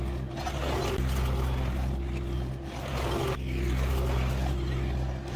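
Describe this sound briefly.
Vermeer mini skid steer's engine running, swelling and easing with the load as it scrapes up raked debris, with a few short knocks from the attachment.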